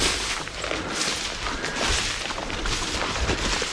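Footsteps brushing through tall wet grass, faint and steady.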